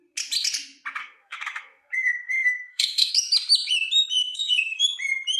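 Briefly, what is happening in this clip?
Green leafbird (cucak ijo) singing: bursts of quick, sweet whistled notes strung into long phrases, broken by short pauses and harsh rasping calls.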